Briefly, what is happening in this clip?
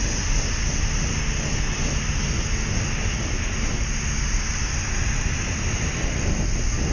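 Airbrush spraying acrylic paint.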